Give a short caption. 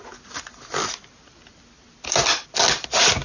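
Plastic wrapping on bath fizzers crinkling and tearing in bursts as they are unwrapped, with a cardboard box handled.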